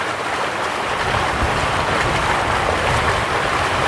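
Waterfall ambience: a steady, even rush of falling water, with a low rumble that grows a little about a second in.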